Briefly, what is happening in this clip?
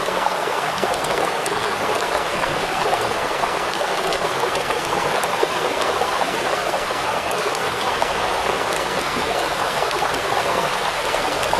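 Steady rain splashing on wet paving stones: an even hiss with fine drop ticks.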